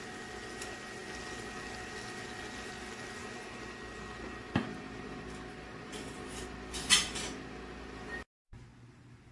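Metal tongs and a glass lid clinking against a non-stick frying pan as shrimp sizzle in butter, with a sharp tap about four and a half seconds in and the loudest clatter about six and a half seconds in. Underneath is a steady electric cooktop hum with a faint high whine.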